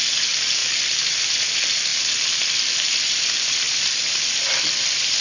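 Bacon-wrapped filet mignon searing in hot olive oil and melted butter in a cast iron skillet: a steady sizzle.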